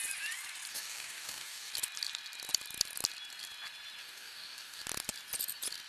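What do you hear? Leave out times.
Knife work on a hanging hog carcass: scattered small clicks and scrapes of a blade cutting and pulling at the meat.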